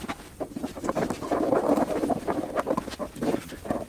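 Wood glue being squeezed from a bottle and worked over a pine board with a glue brush: a busy run of short, wet, sticky clicks and smacks that thickens about a second in.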